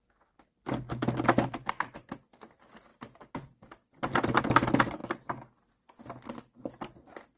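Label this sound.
plastic packaging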